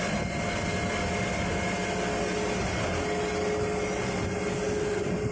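Colloid-mill nut-butter grinder running steadily while grinding and discharging paste: an even, loud mechanical drone with a constant whine over it.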